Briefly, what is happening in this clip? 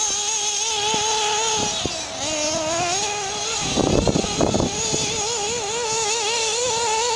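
Nitro RC buggy's small two-stroke glow engine running at high revs, its pitch rising and falling constantly as the throttle is worked; the engine has not yet been tuned.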